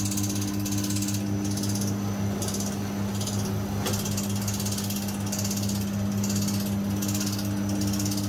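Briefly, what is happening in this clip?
Industrial electric vegetable cutting machine running: a steady motor hum under a rapid, rhythmic mechanical clatter from its cutting mechanism.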